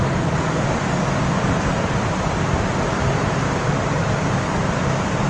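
Steady rushing background noise with a low hum underneath, even throughout, with no distinct clicks or strokes standing out.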